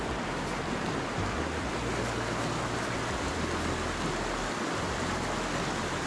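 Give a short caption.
River water rushing steadily over a small rocky rapid, a continuous even roar of whitewater.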